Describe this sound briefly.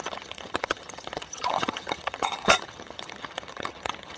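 Rain pattering on tent fabric: a dense, irregular stream of small drop hits, with a few louder hits.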